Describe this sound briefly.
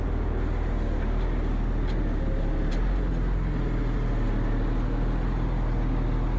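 Volvo G710B motor grader's diesel engine running steadily while the blade scrapes along the gravel bed.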